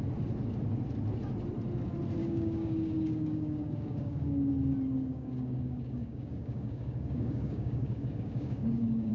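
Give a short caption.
ZiU-682 trolleybus's traction drive whining over road rumble.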